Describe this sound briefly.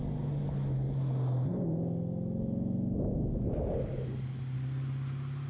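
HSV VX Clubsport's 5.7-litre LS1 V8 driving past under acceleration. Its pitch climbs and falls repeatedly as it revs through the gears, over a series of drive-bys.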